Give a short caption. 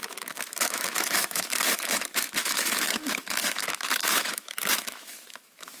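Plastic snack packets crinkling as they are handled and torn open, in two long spells of loud crinkling. In between, a quieter stretch as corn puffs are poured from the packet into a glass bowl.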